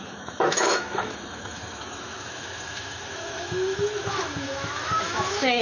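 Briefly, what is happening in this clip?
A steel spoon stirring and clinking against steel cooking pots on a gas stove.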